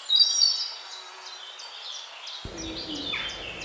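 Small birds singing and chirping: a run of quick, repeated high chirps with a few longer whistled notes. About two and a half seconds in, a faint low background noise comes in suddenly.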